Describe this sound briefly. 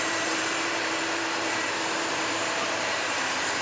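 Komatsu PC200 hydraulic excavator working: its diesel engine and hydraulics run steadily with a constant hum and whine, the tones shifting a little now and then as it digs and swings loads of soil into a dump truck.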